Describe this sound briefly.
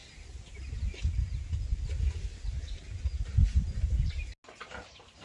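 Farmyard animal sounds.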